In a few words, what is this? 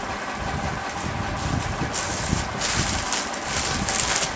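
fabric rustle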